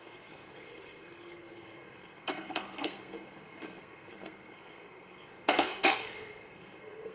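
Steel slotted spoon clinking and knocking against a metal kadai as fried bondas are lifted from the oil: two clusters of clinks with a short ring, about two and a half seconds in and about five and a half seconds in, the second louder.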